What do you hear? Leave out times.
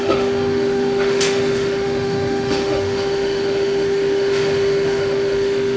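Multi-spindle CNC router running steadily while it cuts a laminated board, its spindle holding one steady hum over the hiss of dust extraction.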